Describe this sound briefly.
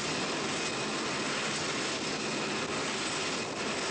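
Airbus A380's four Engine Alliance GP7200 turbofans running at taxi power as the airliner rolls past: a steady, loud jet rush with a faint high whine.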